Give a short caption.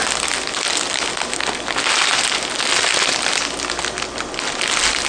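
Soft, continuous crinkling rustle of a hand handling a lace-front wig.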